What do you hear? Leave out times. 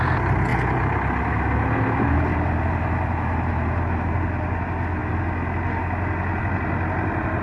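Belarus 510 tractor's diesel engine running steadily under load as it pulls a cultivator through a flooded rice paddy.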